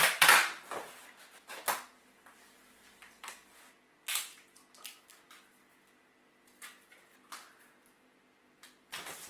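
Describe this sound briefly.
A cardboard shipping box being handled and sealed.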